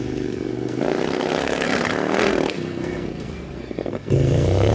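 KTM LC8 V-twin motorcycle engine in an off-road kart, revving up and down as the kart drives on dirt. About three-quarters of the way through it becomes suddenly louder and steadier, heard up close from on board.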